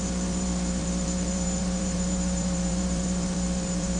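Steady low electrical hum with a faint hiss underneath, unchanging throughout; no other sound stands out.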